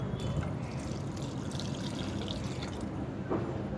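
Water being poured into a pressure cooker onto mutton pieces and spice powders, a splashing pour that starts about half a second in and stops about three seconds in. A light knock follows shortly after.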